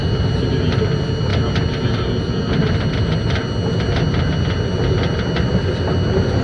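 New York City subway train running on elevated track, a steady rumble of motors and wheels with a thin steady whine, and a run of rapid clicks through the middle.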